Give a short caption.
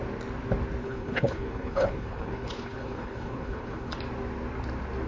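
Close-miked mouth sounds of someone eating with their hands: chewing.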